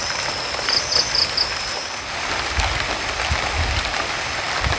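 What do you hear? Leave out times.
Steady rain, a hiss dotted with pattering drops, with a high insect trill running under it. The level shifts abruptly a few times.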